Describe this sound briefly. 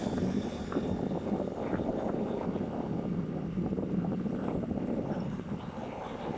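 Steady rumble of a vehicle travelling along a road, engine and road noise together.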